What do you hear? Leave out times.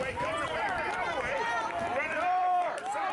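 Sideline spectators shouting and cheering over one another while a ball carrier runs a play in a youth football game: many excited voices at once.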